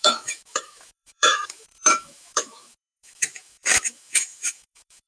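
Metal cutlery clinking and scraping against ceramic bowls in irregular short strokes, about a dozen light clinks, the loudest about four seconds in.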